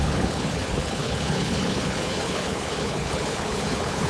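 Steady road traffic noise from motorcycles and cars, heard from a vehicle moving with the traffic: engine hum and tyre noise with no distinct events.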